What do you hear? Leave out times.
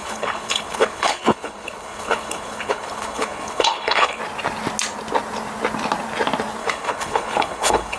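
Close-miked chewing of a mouthful of seafood stir-fry with rice: many small, irregular wet mouth clicks, with a few sharper clicks standing out. A faint steady hum sits underneath.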